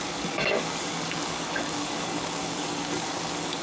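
Potato chunks frying in vegetable oil in a pan: a steady sizzle, with one short louder sound about half a second in.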